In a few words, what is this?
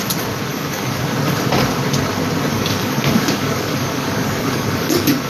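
water tap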